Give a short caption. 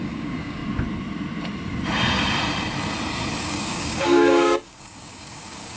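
Miniature live-steam train running along a ridable track: a steady rumble of small wheels on rail with quick regular clicking over the rail joints.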